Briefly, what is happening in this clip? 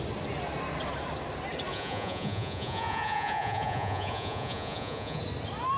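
A basketball bouncing on a hardwood court during live play, with players' and spectators' voices echoing in a large gym.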